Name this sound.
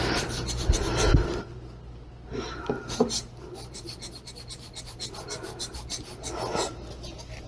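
air blower bulb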